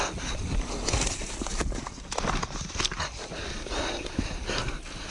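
Mountain bike riding down a rough dirt trail: tyres over dirt and loose rock, with the frame, chain and components rattling and knocking irregularly, and wind on the microphone.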